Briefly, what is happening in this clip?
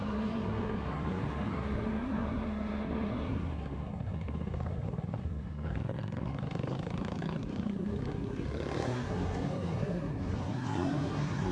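ATV engine running steadily under the rider while driving along a dirt trail, its note rising and falling with the throttle.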